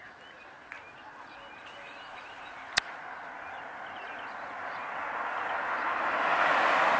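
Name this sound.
bird, car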